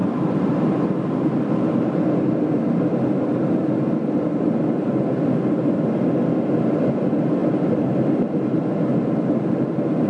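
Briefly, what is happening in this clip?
Steady jet engine and airflow noise inside the cabin of a Boeing airliner in flight. It is an even, unchanging drone, heaviest in the low-mid range.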